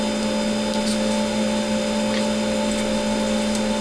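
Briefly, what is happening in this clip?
Steady low electrical hum made of several tones, with a few faint small clicks now and then.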